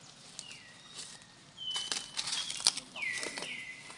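Infant macaques giving about four short, high-pitched whining calls, each sliding down in pitch, with dry leaves crackling and rustling under the monkeys in the middle.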